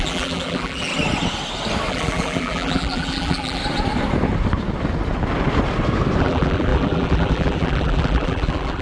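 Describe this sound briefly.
Electric go-kart driven hard on a bumpy concrete track: a continuous rumble of the kart and its tyres over the rough surface, with short tyre squeals through the corners, several times over.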